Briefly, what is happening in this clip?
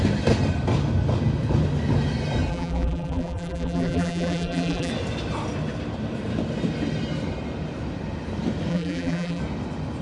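A freight train rolling past close by: a steady rumble of steel wheels on rail.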